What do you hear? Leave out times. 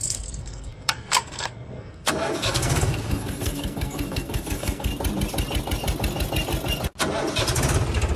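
Diesel tractor engine.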